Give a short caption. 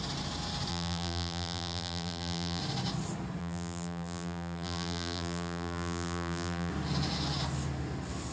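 Small DC gear motors of a two-wheeled Arduino obstacle-avoiding robot car whining as it drives, the whine cutting out briefly several times as the robot stops and starts again.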